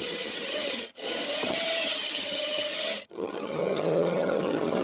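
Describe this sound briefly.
Angle grinder with a cutting disc cutting a metal bar held in a bench vise: a steady motor whine that wavers in pitch under load over the hiss of grinding, broken off abruptly several times.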